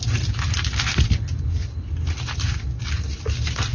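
Thin plastic polybag crinkling and tearing as it is cut open with dull scissors, a run of small irregular crackles and rustles with one sharper snap about a second in.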